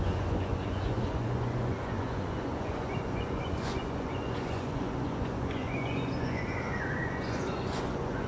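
Outdoor spring ambience: a steady background hiss with small birds singing. One bird's warbling phrase steps down in pitch about five and a half to seven and a half seconds in. Two brief sharp clicks come about three and a half seconds in and again near the end.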